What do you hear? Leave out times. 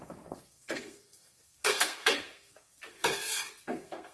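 Chopsticks clicking and scraping against plates and an electric griddle in scattered clinks.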